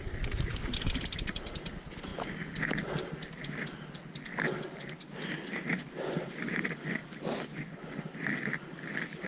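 Mountain bike's freehub ticking rapidly about a second in, followed by scattered clicks and rustles as the bike and gear are handled. Gloved hands fumble at the helmet camera near the end.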